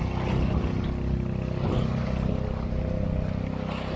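A small boat's engine running with a steady drone.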